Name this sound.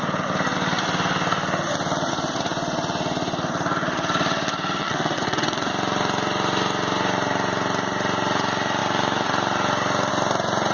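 riding mower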